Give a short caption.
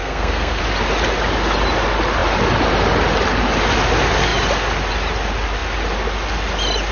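Small waves breaking and washing up onto a sandy beach, the surf swelling louder and easing off in several surges.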